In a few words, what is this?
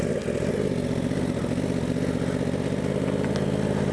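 motorcycle engine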